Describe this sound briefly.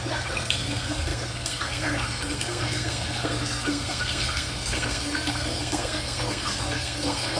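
Hot spring water pouring from a bamboo spout into a stone bath, a steady trickle and splash that does not change.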